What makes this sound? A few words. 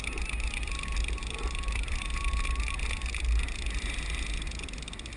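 wind and water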